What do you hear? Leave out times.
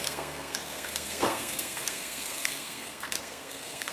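Tiny electric drive motor and gears of a Coke-can mini RC car whirring in spurts as it runs across a tiled floor, with scattered clicks.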